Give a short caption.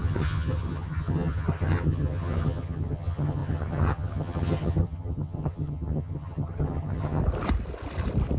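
Wind buffeting the microphone over the wash of sea water around a small wooden boat.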